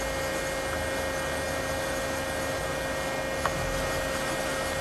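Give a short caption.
Steady machine hum from a Doosan Lynx CNC turning center standing powered up, with a constant mid-pitched tone over a low rumble.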